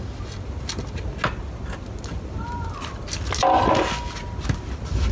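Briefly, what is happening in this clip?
Scattered knocks and light metal clinks from cast-iron cooking gear being handled at a cooking tripod.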